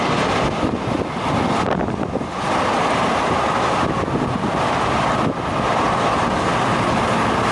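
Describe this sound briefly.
Boeing 767-300ER jet airliner passing low overhead on final approach, the sound of its two turbofan engines. The sound builds to its loudest as it goes over and stays loud as it moves away, with a high engine whine that slides down in pitch as it passes.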